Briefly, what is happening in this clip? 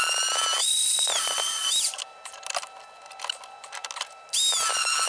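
Handheld rotary tool with an abrasive cutoff wheel grinding a groove into a steel tap's threads: a high-pitched whine that drops in pitch as the wheel is pressed in and rises again as it eases off. It runs in two bursts.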